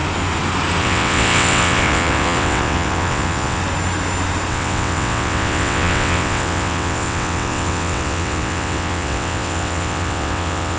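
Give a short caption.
Several Volvo heavy trucks' diesel engines running steadily under load as they haul a very heavy load at crawling speed, a loud, continuous low drone.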